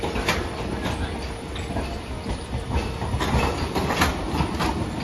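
Hiroden Green Mover LEX low-floor tram (car 1011) rolling past close by, a steady low rumble with a scatter of sharp wheel clicks on the rails.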